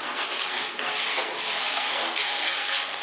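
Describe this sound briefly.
A carved wooden figure being hand-sanded: steady scratching of abrasive rubbed over the wood, broken by short gaps between strokes.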